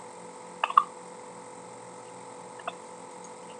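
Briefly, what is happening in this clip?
Computer mouse clicking a few times over a steady electrical hum.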